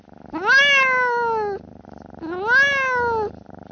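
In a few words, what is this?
kitten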